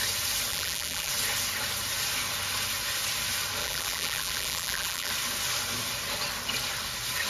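Pieces of mature chicken frying in hot oil with fried spice paste and tomato paste in a pot, a steady sizzle.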